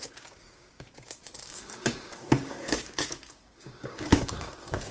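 Large cardboard box being cut open at the top: a blade working through the packing tape and the flaps being handled, giving a run of irregular sharp clicks and taps, the loudest about four seconds in.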